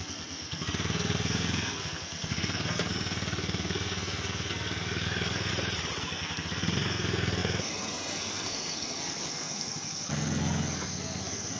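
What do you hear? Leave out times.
Motorcycle engine running at low speed, its sound rising and falling in steps.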